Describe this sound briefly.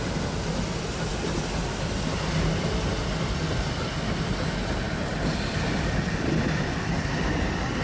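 Narrow-gauge steam train, hauled by NA-class locomotive 12A, running along the line: a steady rumble and rattle of wheels and carriages.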